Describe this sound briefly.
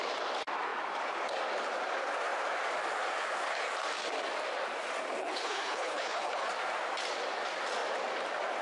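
Skateboard wheels rolling hard over a smooth floor and wooden ramps as a steady rush, with several sharp clacks of boards popping and landing scattered through.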